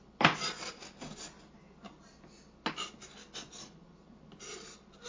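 Chopped olives being scraped across a cutting board into a small glass prep bowl: sharp knocks about half a second in and near three seconds, each followed by brief scraping, with lighter scrapes near the end.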